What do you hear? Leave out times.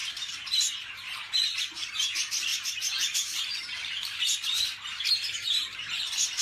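Budgerigars in breeding condition warbling and chattering nonstop: a dense, unbroken stream of chirps, clicks and short squeaky notes.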